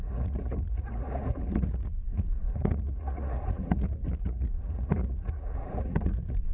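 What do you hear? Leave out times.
Racing rowing shell under way at race pace: wind buffeting the boat-mounted camera's microphone and water rushing along the hull, with the frequent clicks and knocks of oars and rigging.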